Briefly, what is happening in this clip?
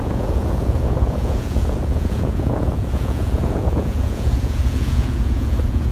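Wind buffeting the microphone over the rush of a ship's wake churning and splashing alongside the hull, with a steady low rumble underneath.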